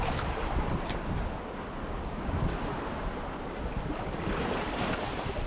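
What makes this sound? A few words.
wind and waves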